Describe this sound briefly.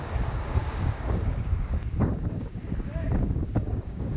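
Wind buffeting the microphone in uneven gusts, a loud low rumble that rises and falls.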